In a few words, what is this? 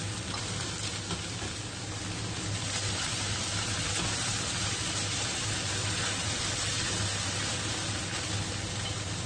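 frying food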